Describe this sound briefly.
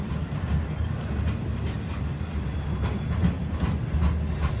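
Intermodal container well cars rolling past slowly: a steady low rumble of steel wheels on rail, with scattered sharp clicks and clacks as the wheels pass over the track.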